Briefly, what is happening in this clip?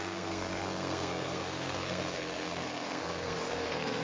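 Volvo FH pulling truck's 16-litre diesel engine running flat out under full load as it drags the pulling sled.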